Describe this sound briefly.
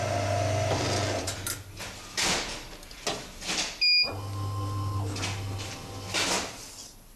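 450EP electric guillotine paper cutter going through a cut: after some paper handling and clicks.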